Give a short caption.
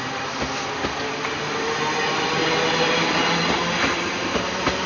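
NS DDZ double-deck electric multiple unit pulling away from the platform and passing close by: its traction motors give a whine that climbs slowly in pitch as it gathers speed, over the rumble of the rolling coaches.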